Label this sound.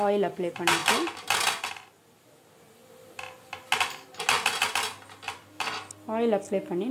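steel plate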